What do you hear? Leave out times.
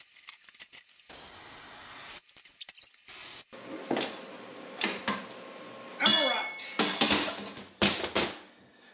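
MIG welder laying a series of short welds.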